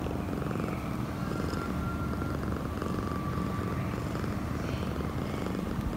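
A domestic cat purring steadily.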